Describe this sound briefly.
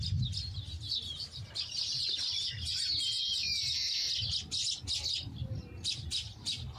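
A dense chorus of many small birds chirping and twittering without pause, with a low rumble underneath.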